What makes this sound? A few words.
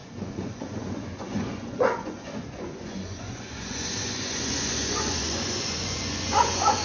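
dog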